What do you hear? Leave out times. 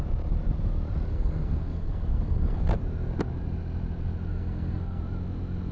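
Motorcycle engine running steadily while ridden at road speed, heard from the rider's seat with road noise.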